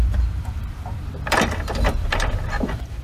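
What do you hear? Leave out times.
Small metal parts, fender washers and bolts, clicking and clinking as they are handled.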